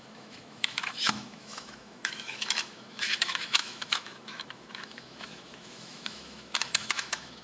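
Clicks and scraping of an Orico 2.5-inch hard drive enclosure's cover being slid and snapped shut over the drive, coming in three short clusters.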